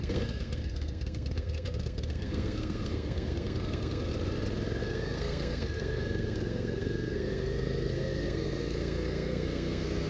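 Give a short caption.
Honda GL650 V-twin motorcycle engine idling steadily.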